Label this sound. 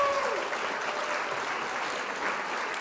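crowd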